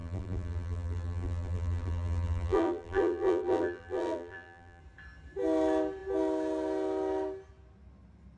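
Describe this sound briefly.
Amtrak GE P42DC diesel locomotives rumbling past as the train's air horn sounds.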